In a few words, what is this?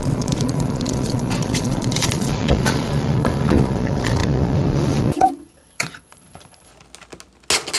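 refrigerator hum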